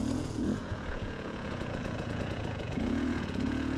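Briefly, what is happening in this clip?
KTM 250 EXC dirt bike engine revving up and down in short bursts of throttle, pulling at low speed over a rocky trail.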